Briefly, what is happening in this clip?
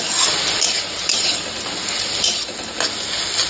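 Kausala saag greens sizzling in a wok while a spatula stirs and scrapes them against the pan, with irregular sharp clicks of the spatula on the pan.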